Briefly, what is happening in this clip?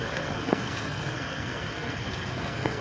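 Outdoor crowd noise: many people talking at once, none of it clear enough to pick out words, over a steady low rumble with scattered clicks and knocks.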